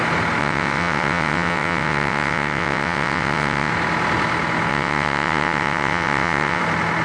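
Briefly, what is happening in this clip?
Heavy diesel machinery running steadily: a continuous engine drone with a few constant hum tones and no change in pace.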